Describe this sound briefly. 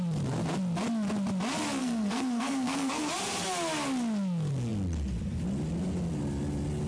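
Kawasaki inline-four superbike engines revved hard in quick throttle blips.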